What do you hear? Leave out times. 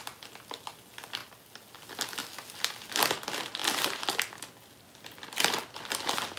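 A plastic shipping mailer being handled and picked at, crinkling in irregular spurts with sharp clicks as a label is peeled off it.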